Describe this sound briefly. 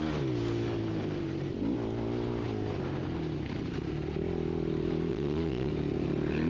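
Suzuki LT-R450 quad's single-cylinder four-stroke engine under way on a trail, revving up and easing off over and over as it is ridden.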